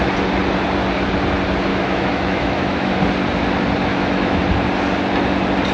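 Steady machine hum with a rushing, air-like noise and two constant low tones. A couple of faint light ticks near the end.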